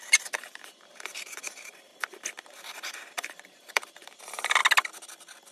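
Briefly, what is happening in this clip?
A small hand blade scratching and scraping as it cuts circular holes into a cardboard phone box, with many small clicks and rustles as the box is handled.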